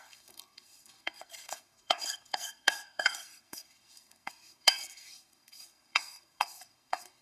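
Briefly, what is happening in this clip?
Wooden spoon scraping and tapping inside a stainless steel saucepan, scooping out cooked, drained barley flakes in short irregular strokes.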